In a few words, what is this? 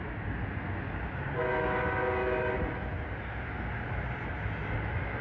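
train horn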